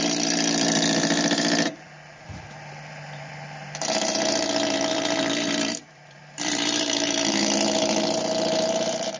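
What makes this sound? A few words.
wood lathe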